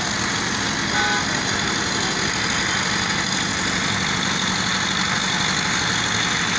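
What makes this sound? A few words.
traffic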